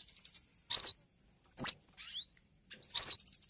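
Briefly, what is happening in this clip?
Female brown-throated sunbird calls used as a lure.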